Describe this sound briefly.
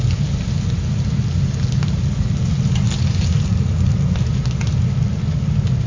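Bacon strips sizzling on a hot flat-top griddle, with occasional sharp clicks of metal tongs against the griddle plate and a steady low hum underneath.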